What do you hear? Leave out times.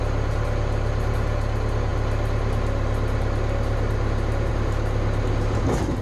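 Case 580 SuperE backhoe's diesel engine running steadily, heard from the operator's seat.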